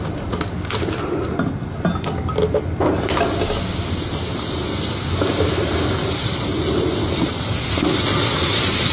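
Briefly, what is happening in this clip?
A few small metal clicks from the valve-core tool working on the tyre valve.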